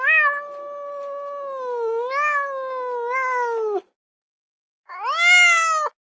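Two long, drawn-out animal cries like a cat's meow: the first lasts about four seconds, sliding slowly down in pitch with two small rises, and the second, about a second before the end, rises then falls.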